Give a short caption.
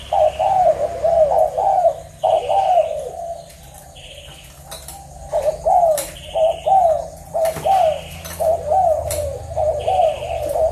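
Spotted doves cooing over and over in short repeated phrases, in several long bouts with brief pauses between them.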